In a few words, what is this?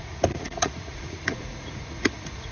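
plastic trim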